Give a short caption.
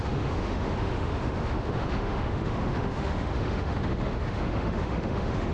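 Onboard sound of a Sodikart rental go-kart at racing speed: the engine runs continuously, its pitch dipping and rising again through the corners, under heavy wind noise on the camera microphone.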